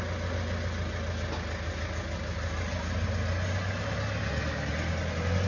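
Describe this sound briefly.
An engine running with a low, steady hum.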